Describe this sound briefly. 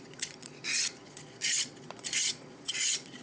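Metal vegetable peeler scraping the skin off a lotus root.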